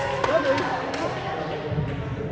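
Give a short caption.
Gym sounds between volleyball rallies: scattered voices of players and spectators, with short sharp knocks of a ball bouncing on the hardwood floor.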